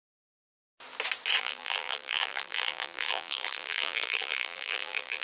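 Rapid, irregular metallic clicking and rattling from a steel case assembly puller being fitted and tightened on the crankshaft of a chainsaw crankcase, drawing the case halves together. It starts about a second in.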